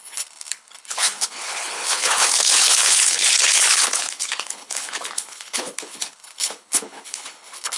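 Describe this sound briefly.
Sealed plastic bags of LEGO parts crinkling and rustling as they are pulled from a cardboard box and laid on a table. The rustling comes in several long stretches with short pauses.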